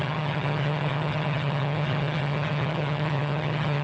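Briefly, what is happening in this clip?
Steady low hum over a faint even hiss: the background noise of the room.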